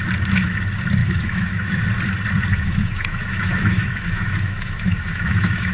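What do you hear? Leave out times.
Stand-up paddleboard gliding over choppy lake water: a steady wash of water against the board's hull mixed with wind on the microphone.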